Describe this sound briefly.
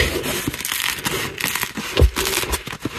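A crusty loaf of bread being broken and torn apart by hand, its crisp crust crackling and crunching in irregular bursts.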